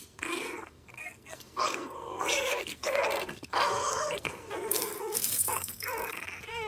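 Chihuahua puppies growling in play as they wrestle, in short, irregular bursts.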